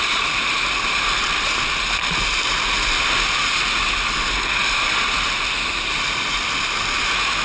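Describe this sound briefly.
Rushing whitewater of a shallow, rocky mountain river at low water, heard from a kayak running the rapids.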